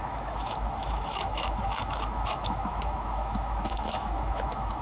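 Knife cutting at the packing tape on a taped-up parcel: soft scrapes with a few short, sharp ticks.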